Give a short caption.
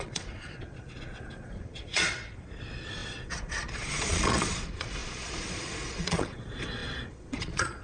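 Handling of an opened metal instrument chassis on a workbench.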